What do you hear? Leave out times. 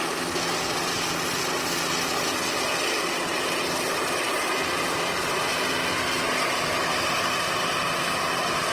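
Turbine-powered Vario radio-controlled scale helicopter in flight: the steady whine of its small gas turbine over the rush of the rotor.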